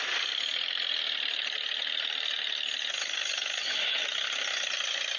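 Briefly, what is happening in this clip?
Small engine of a homemade model tractor running steadily with a rapid, even pulsing as the tractor drives off towing a trolley.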